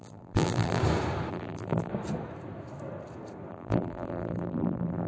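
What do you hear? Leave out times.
A distant explosion.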